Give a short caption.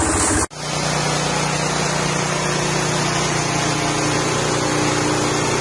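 Rice-husk grinding mill driven by a 6.5 hp petrol engine, running steadily at a constant speed.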